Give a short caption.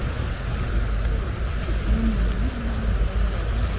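Outdoor ambience of a low wind rumble on the microphone and faint voices of people talking some way off.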